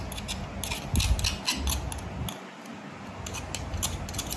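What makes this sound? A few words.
hand tool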